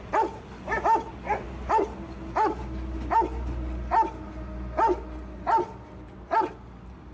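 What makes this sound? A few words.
dog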